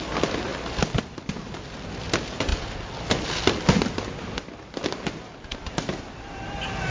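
Aerial fireworks bursting in quick succession: an irregular run of sharp bangs and booms of varying loudness, several a second at times.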